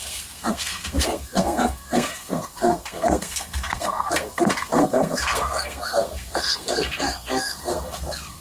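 Several young piglets grunting, many short grunts a second overlapping one another.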